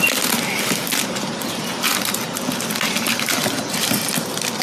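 Plastic bag rustling and crinkling as it is peeled off a block of ice with coloured pencils frozen into it, with a few sharp clicks.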